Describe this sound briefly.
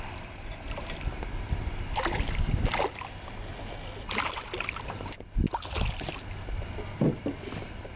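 Wind on the microphone and water lapping against a small boat's hull.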